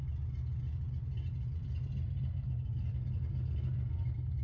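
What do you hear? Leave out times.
Chevrolet 350 small-block V8 idling steadily, a low, even rumble through headers and a dual exhaust with Flowmaster-style mufflers.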